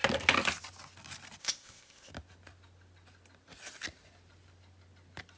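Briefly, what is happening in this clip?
Blu-ray and steelbook packaging being handled: scattered clicks, scrapes and rustles of plastic and card.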